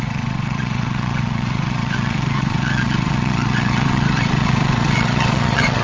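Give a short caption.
Small tractor engines running steadily under load while plowing.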